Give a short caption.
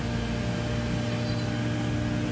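Biesse CNC panel router running.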